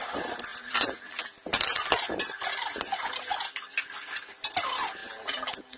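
Irregular small clicks and clinks of hard plastic and metal model parts being handled on a glass tabletop, in the assembly of a Tamiya Mini 4WD kit car.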